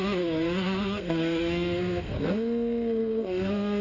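Yamaha YZ125 single-cylinder two-stroke motocross engine under way at high revs, heard up close from the bike. The throttle is chopped briefly about a second in and again about two seconds in, each time the revs climbing straight back up, with a small drop in pitch near the end.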